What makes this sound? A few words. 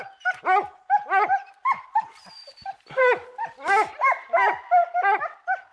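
dog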